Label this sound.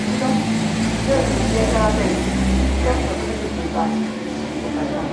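car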